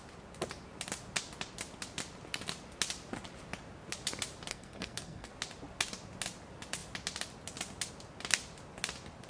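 Campfire crackling, with sharp irregular pops several times a second.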